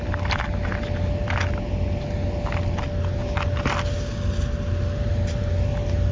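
Footsteps on gravelly ground and plastic bags crinkling, in short irregular crackles, over a steady low drone with a constant faint tone.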